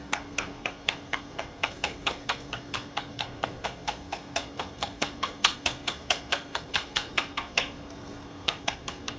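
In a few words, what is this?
parrot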